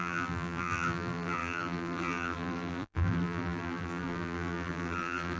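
Crow cawing: four harsh caws about two-thirds of a second apart, then after a short break two more near the end.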